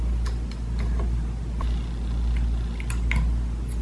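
Small metallic clicks and ticks of an Allen key seating in and turning the set screws of an air-rifle scope mount, a handful of irregular taps with the sharpest a little over three seconds in, over a steady low hum.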